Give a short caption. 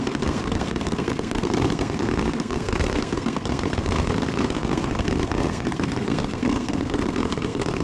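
Professional 1.3G display fireworks: a few separate bangs.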